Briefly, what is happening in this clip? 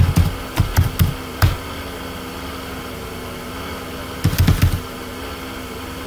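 Computer keyboard typing in short bursts of keystrokes.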